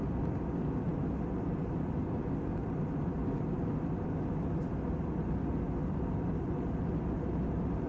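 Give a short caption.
Jet airliner cabin noise in cruise flight: a loud, steady rumble of engines and airflow, heaviest in the low end and unchanging throughout.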